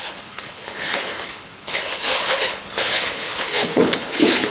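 Crepe paper rustling and crinkling as it is handled on a paper cone, with a light knock about four seconds in as the cone is set down upright on a wooden table.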